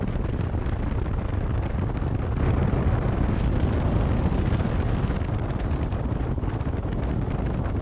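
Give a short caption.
Wind rushing over the microphone of a moving motorcycle, with engine and road noise underneath in a steady roar.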